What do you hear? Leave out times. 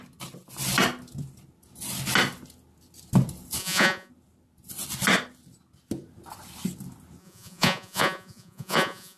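Kitchen knife chopping onion and other produce on a wooden cutting board, a quick uneven run of chops.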